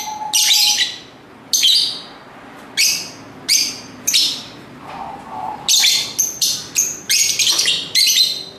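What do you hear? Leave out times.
Caged lovebirds chirping: short, shrill, high-pitched calls in quick runs of several at a time.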